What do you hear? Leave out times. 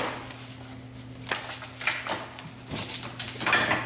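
Irregular knocks, bumps and scrapes as the boxed hydraulic cart kit is handled and worked loose on a table, with a steady low hum underneath.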